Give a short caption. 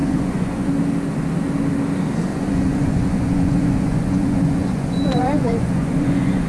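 A boat motor running steadily.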